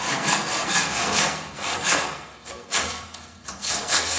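Hand saw cutting wood in quick back-and-forth strokes, about three a second. The saw is run through the seam of a mitred wooden handrail joint to close the gap between the two pieces.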